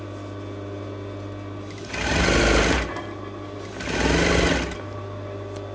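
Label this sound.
sewing machine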